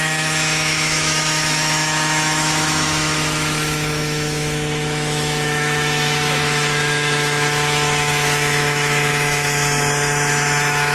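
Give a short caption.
Radio-controlled scale model Bell 47 helicopter hovering low, its engine and rotors giving a steady drone that holds nearly the same pitch throughout.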